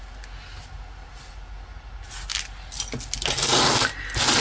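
A beaded necklace handled in the hands, with a few faint clicks, then two short rustling scrapes about three and four seconds in.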